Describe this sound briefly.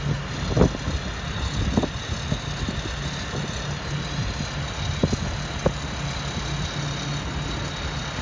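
Mobile crane's diesel engine running steadily with a low hum, with a few short knocks scattered through it.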